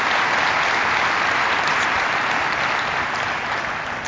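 Audience applauding steadily, dying down slightly near the end.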